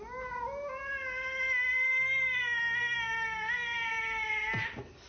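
Orange tabby cat's long, drawn-out yowl at another cat, rising at the start and then held on one pitch for about four and a half seconds, followed by a short harsh burst near the end.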